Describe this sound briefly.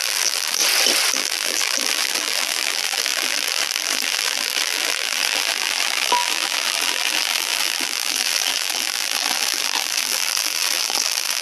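A river running steadily, a constant rush of water.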